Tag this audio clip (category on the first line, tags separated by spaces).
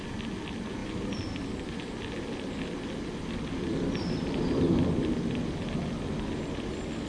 Soundscapes > Nature
data-to-sound soundscape modified-soundscape artistic-intervention sound-installation Dendrophone field-recording weather-data phenological-recording nature natural-soundscape raspberry-pi alice-holt-forest